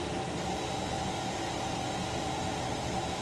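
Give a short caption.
Rowenta vacuum cleaner running steadily, its motor giving a constant whine over the rush of air through the hose.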